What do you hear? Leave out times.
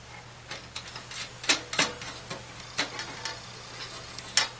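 Small metal screw hardware (ring connectors, washers and a nut on a machine screw) clicking and ticking lightly as fingers fit and tighten it, in scattered, irregular clinks.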